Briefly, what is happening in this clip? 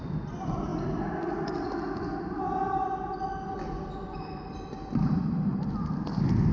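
Badminton play in a large reverberant sports hall: sharp irregular strikes of rackets on shuttlecocks and footfalls on the wooden court floor, with voices in the background.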